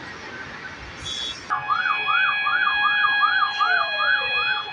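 Emergency vehicle siren starting abruptly about two seconds in, a fast yelp rising and falling about three times a second, with a second, slower siren wail falling in pitch near the end. Before it, only steady street noise.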